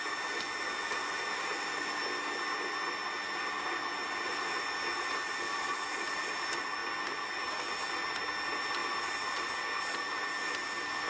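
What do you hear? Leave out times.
Electric winch running steadily, its motor and gear drive giving a constant whine as the drum winds on steel wire rope.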